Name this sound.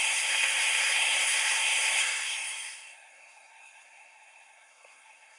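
model locomotive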